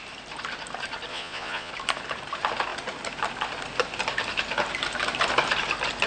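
Wire whisk beating a runny egg-and-cream custard mix in a plastic bowl: quick splashing with rapid clicks of the whisk against the bowl, growing louder towards the end.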